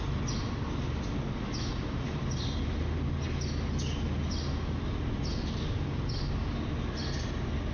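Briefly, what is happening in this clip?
Steady low hum of milking-parlor machinery.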